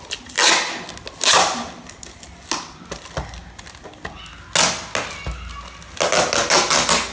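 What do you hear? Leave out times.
Packing tape being peeled and torn off a clear plastic box, in sharp crackling rips.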